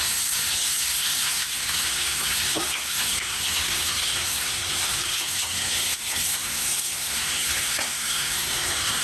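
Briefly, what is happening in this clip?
Food sizzling on a hot flat-top iron griddle, with scattered clicks and scrapes of metal utensils on the plate.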